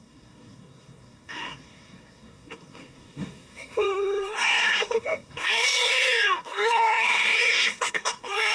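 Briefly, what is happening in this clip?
An infant crying.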